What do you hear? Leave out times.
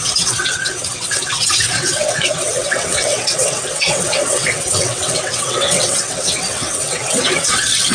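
Kitchen tap running steadily into the sink, drawing bath water, with a few light knocks.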